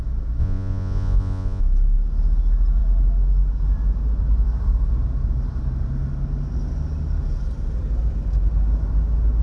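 Car cabin noise while driving slowly in town traffic: a steady low rumble of engine and tyres, with the driver's window open to the street.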